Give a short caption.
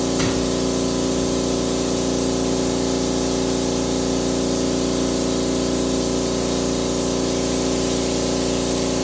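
Corded electric insecticide sprayer running steadily: a motor hum with a constant hiss of spray.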